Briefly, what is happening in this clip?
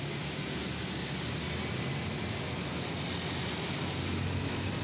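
Steady background noise of running vehicle engines, with a low hum that shifts slightly in pitch and no clear single event.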